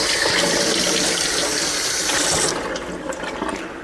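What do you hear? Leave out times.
Kitchen sink tap running over a slab of cured pork as it is rinsed.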